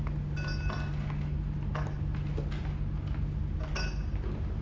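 Three light clinks like glass or tableware, about half a second, two seconds and four seconds in, the first and last ringing briefly. A steady low hum of room noise runs beneath them.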